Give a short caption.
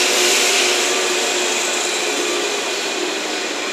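JNR 115 series six-car electric train pulling in alongside a station platform and slowing. Its running noise builds as it draws level, with a whine that falls in pitch.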